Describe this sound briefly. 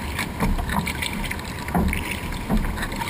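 Kayak paddle strokes on calm water: the blades dip, pull and splash.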